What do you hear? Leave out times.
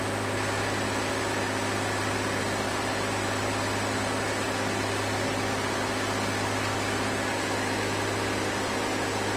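Old circular sawmill's power unit and belt drive running steadily at an even speed, a constant engine drone with no log in the cut while the log is set on the carriage.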